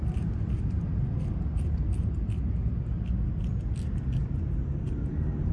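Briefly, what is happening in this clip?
A domestic cat licking a squeeze-tube cat treat.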